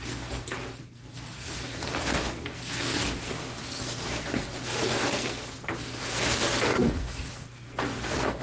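Nylon stuff sack rustling and swishing as a rolled self-inflating sleeping pad is worked and slid out of it, with one sharp thump near the end as the pad comes free onto the table.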